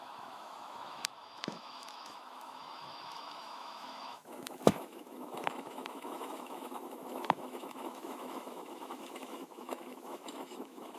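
Video soundtrack played back through laptop speakers. First a steady hiss with a few clicks, then, about four seconds in, the rattling and scraping of a mountain bike riding down a rough trail, with sharp knocks, the loudest about four and a half seconds in.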